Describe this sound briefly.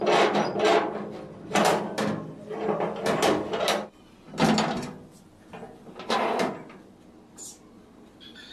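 Homemade steel sliding-bolt door latch worked by hand again and again: the bolt scrapes through its ring guides and clanks against its stops. The sounds come in short runs with quieter pauses between.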